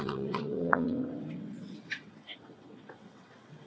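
Street traffic: a car engine hum fading away over the first couple of seconds, with a few light clicks and a brief high chirp about a second in.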